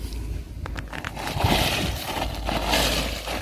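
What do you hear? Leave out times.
Ice cubes crunching and clattering as a dog bites and chews at the ice.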